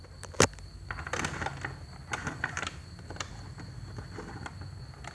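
Clicks and scrapes of cables being handled and a Dell laptop's round power-cord plug being pushed into the laptop's charging socket. One sharp click about half a second in is the loudest, with a cluster of smaller clicks and scrapes over the next few seconds.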